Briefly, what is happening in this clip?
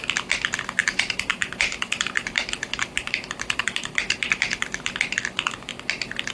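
Continuous typing on a PressPlay Voyager68 gasket-mount mechanical keyboard with Gateron Yellow linear switches: a dense, steady stream of key strokes.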